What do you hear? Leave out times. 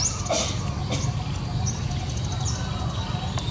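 Wild birds chirping in the background: many short, rising chirps at varied pitches, over a steady low background rumble.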